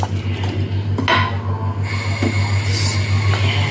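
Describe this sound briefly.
Wooden spatula stirring chicken in sauce in a stainless steel pot.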